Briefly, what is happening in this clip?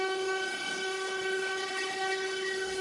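Thompson 8CX 96x30 surface grinder running: a loud, steady whine with many overtones that holds its pitch throughout.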